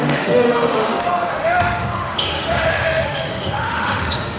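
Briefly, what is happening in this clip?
Basketball game sound in a gym: players and spectators calling out, with a basketball bouncing on the hardwood floor.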